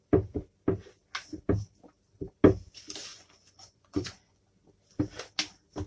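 Silicone spatula slowly folding whipped egg whites into cake batter in a glass bowl: a string of short, irregular scrapes and taps against the glass, about a dozen in all.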